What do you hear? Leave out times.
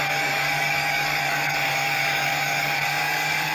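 Tarantula X6 quadcopter's motors and propellers whining steadily, heard up close from a camera mounted beneath the drone, as it lifts off from grass and climbs.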